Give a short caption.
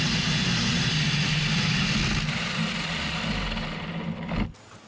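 Power lawn edger running steadily at full speed with its blade spinning, a loud machine drone.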